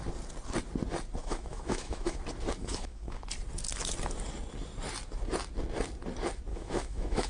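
A mouthful of powdery ice being chewed close to the microphone: a quick run of soft crunches, about two or three a second, with a brief pause about three seconds in.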